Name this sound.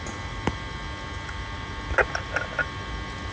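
hum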